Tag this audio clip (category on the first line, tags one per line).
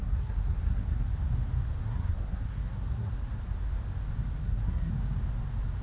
Soundscapes > Nature
alice-holt-forest
phenological-recording